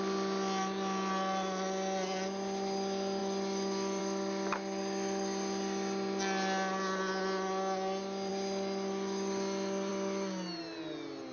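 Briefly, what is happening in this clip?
Table-mounted router with a reverse glue joint bit running at full speed, cutting the edge profile on two boards fed past the bit one after the other; each pass adds a harsh cutting noise over the motor's steady whine.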